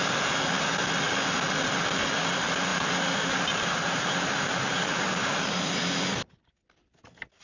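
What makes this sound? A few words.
router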